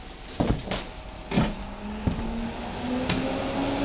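Scattered knocks and bumps of a handheld camera being moved through a cluttered room, about five in all. A faint steady hum comes in about one and a half seconds in and rises slightly in pitch.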